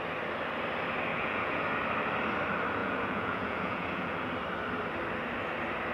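Airbus A321-211's CFM56 turbofan engines at climb power as the airliner climbs away after takeoff: a steady jet noise.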